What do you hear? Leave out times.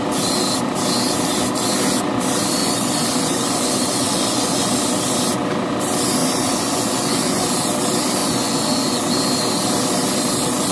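Steady hiss of clear coat being sprayed onto a plastic model car body.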